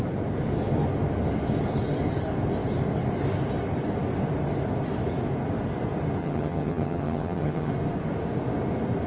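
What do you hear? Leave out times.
Mumbai Metro train running at speed, heard from inside the carriage: a steady running noise of wheels on the track and the moving car, unchanging throughout.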